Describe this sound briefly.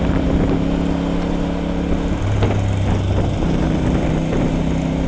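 CFMoto 450CL-C's parallel-twin engine running under way.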